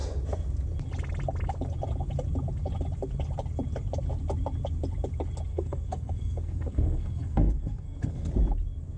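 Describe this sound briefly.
Subaru Sambar kei truck engine running as a steady low rumble.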